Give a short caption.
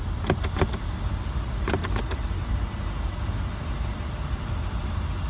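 Mercedes-Benz S550 4Matic running at low speed and idling, heard as a steady low rumble.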